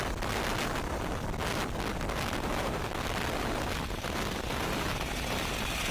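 Strong wind buffeting the microphone from a moving vehicle, over steady road and engine noise.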